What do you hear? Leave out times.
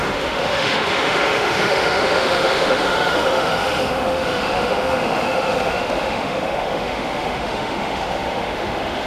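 Train hauled by Siemens ES64 electric locomotives running past, with wheels rumbling on the rails and a steady electric whine from the locomotives.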